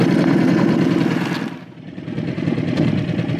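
Small outboard motor on an inflatable boat, running steadily at cruising speed. It drops away sharply about halfway through and comes back quieter.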